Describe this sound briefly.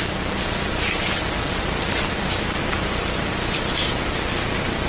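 A narrow strip of origami paper being folded and creased by hand.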